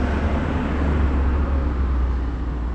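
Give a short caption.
A road vehicle passing close by.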